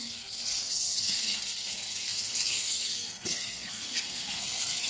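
Aerosol body spray can being sprayed into the air: a long, loud hiss with a brief break about three and a half seconds in, then a second burst.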